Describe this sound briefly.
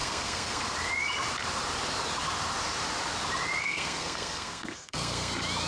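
Forest birdsong.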